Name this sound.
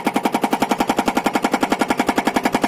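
hydraulic breaker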